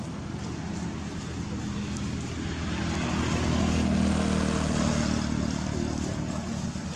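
A motor vehicle's engine running steadily. It grows louder to a peak about halfway through, eases off again, and cuts off abruptly near the end.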